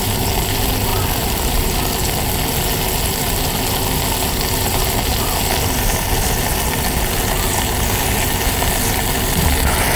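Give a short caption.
Bacon sizzling steadily in a non-stick frying pan over a Trangia 25 methylated-spirit burner. A few short knocks and scrapes come over it.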